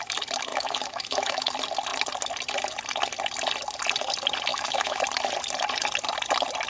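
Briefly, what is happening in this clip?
A stream of cold water pouring into a stainless steel pot of freshly boiled cowboy coffee, splashing on the surface.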